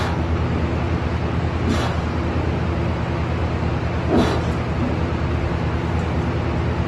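A man breathing hard and straining while grinding out a heavy barbell bench press rep at 205 lb: four sharp, forceful breaths about two seconds apart. The last and loudest turns into a grunt.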